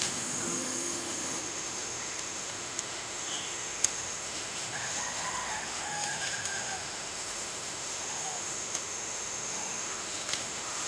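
Rural outdoor ambience: a steady high-pitched insect drone with faint bird calls, broken by a few light clicks.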